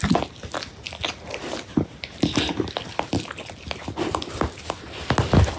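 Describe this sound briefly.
Dachshund chewing and biting at a corduroy plush toy, working at its stuffing: faint, irregular crunching and clicking of teeth on fabric.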